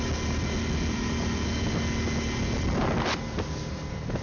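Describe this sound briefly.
Speedboat engine running steadily at speed, with rushing water and wind buffeting the microphone.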